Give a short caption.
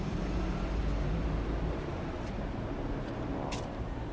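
Road traffic.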